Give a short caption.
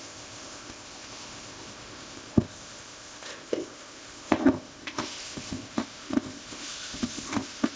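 Ginger-garlic paste sizzling in hot ghee with frying onions in a large metal pot.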